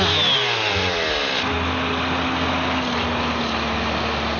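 A chainsaw winding down from a rev in the first second and a half. Then a large John Deere tractor's diesel engine running steadily, its pitch sagging slowly near the end.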